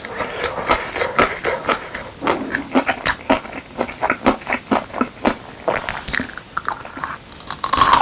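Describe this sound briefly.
A person chewing and biting food close to a lapel microphone, eating a Chungmu gimbap meal with its spicy squid side dish. The sound is a steady run of wet mouth sounds and sharp clicks.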